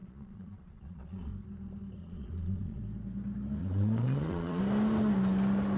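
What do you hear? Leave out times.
Lifted Jeep Comanche pickup's engine idling steadily.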